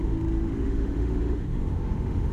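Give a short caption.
Motorcycle engine pulling away and accelerating.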